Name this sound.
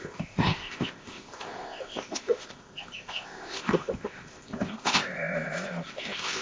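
farm animals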